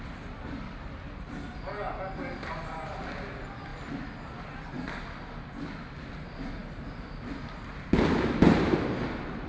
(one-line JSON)
{"title": "Kangding Rd., Wanhua Dist., Taipei City - Traditional temple festivals", "date": "2012-11-15 12:19:00", "description": "Traditional temple festivals, Binaural recordings, Sony PCM D50 + Soundman OKM II, ( Sound and Taiwan - Taiwan SoundMap project / SoundMap20121115-9 )", "latitude": "25.05", "longitude": "121.50", "altitude": "10", "timezone": "Asia/Taipei"}